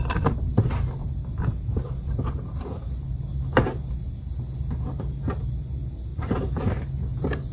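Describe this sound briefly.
Irregular taps and clicks of food preparation on a cutting board beside a metal bowl, as vegetable pieces are handled, over a low steady rumble.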